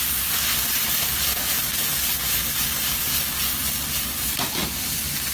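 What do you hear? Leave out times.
Pork offal and green onions sizzling in a nonstick frying pan as they are stirred with chopsticks.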